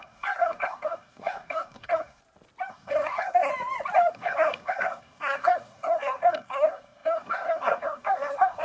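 Beagles baying on a rabbit's scent line, a steady run of short ringing calls, a few a second, sometimes overlapping. This is hounds giving tongue while they carry the track.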